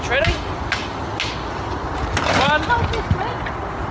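Three sharp knocks of wood on wood in the first second and a half as scrap timber is thrown onto a pile, with voices talking in the background.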